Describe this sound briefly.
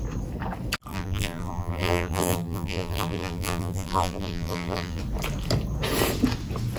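Close-miked eating: chewing and biting with wet mouth sounds and sharp crunches.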